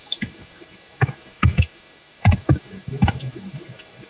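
Computer keyboard keys clicking faintly as a couple of words are typed: about ten irregular keystrokes, some in quick pairs.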